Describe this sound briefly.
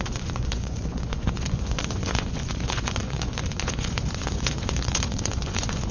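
Split firewood burning in a campfire, crackling with many irregular sharp pops and snaps over a low, steady rush of flame.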